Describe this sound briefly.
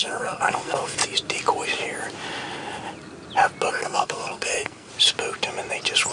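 A man whispering to the camera in short phrases with brief pauses, his voice low and breathy with sharp hissed consonants.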